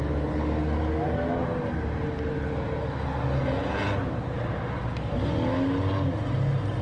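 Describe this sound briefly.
A pack of Hornet-class four-cylinder stock cars racing on a dirt oval, several engines overlapping and rising and falling in pitch as the cars lift and accelerate through the turns.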